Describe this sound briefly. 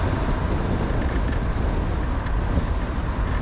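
Car driving along a road: steady tyre and engine noise with a strong low rumble.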